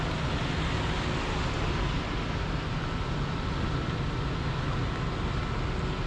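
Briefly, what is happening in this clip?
Steady diesel rumble of the Volvo tracked excavator's engine mixed with road traffic noise from passing vehicles, running evenly with no distinct knocks or bangs.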